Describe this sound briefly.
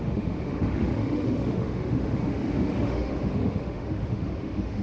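MTR East Rail line electric train running through the station at speed without stopping.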